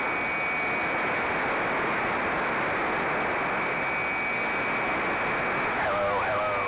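Radio receiver hiss from the ARISSat-1 transponder downlink, with a steady high-pitched whistle of a carrier tone running through it. A faint, garbled voice starts coming through the noise about five and a half seconds in.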